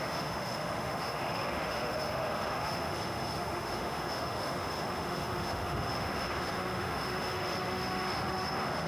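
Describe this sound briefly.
Distant Bombardier CRJ regional jet's engines running steadily as it lands and rolls out.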